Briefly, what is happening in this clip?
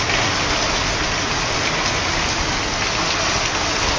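Heavy rain pouring down on a road in strong wind: a steady, even hiss with a low rumble underneath.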